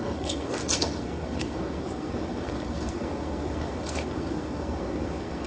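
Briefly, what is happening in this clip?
A person eating ramen noodles.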